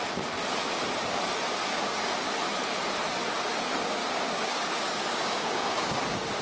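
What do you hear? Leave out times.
Torrential downpour with squall wind: a dense, steady rush of heavy rain and gusting wind.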